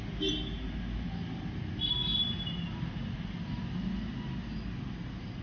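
Steady low background rumble, with a few faint high chirping tones about half a second and one and a half seconds in.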